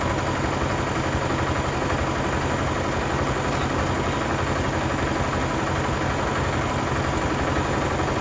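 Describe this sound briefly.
Bus engine idling steadily.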